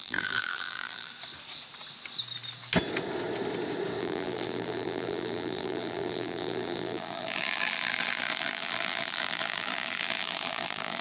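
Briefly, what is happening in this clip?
Crickets chirping steadily.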